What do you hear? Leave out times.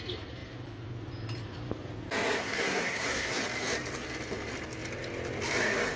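A spoon scrapes and clinks against steel trays and a plastic cup.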